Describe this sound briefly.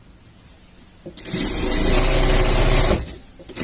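Industrial lockstitch sewing machine topstitching fabric in short runs.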